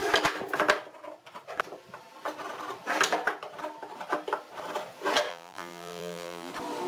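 Wooden sticks and a metal marking gauge handled on a wooden workbench: a series of sharp knocks and clicks as pieces are set down and the gauge is moved. About five and a half seconds in, a steadier machine hum with several wavering tones takes over.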